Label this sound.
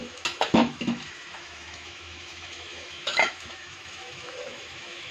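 frying meat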